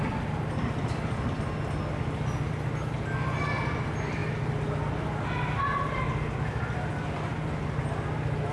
Small alley, Community alley at night
Sony Hi-MD MZ-RH1 +Sony ECM-MS907
New Taipei City, Taiwan, 16 February